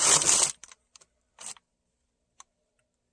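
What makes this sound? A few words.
paper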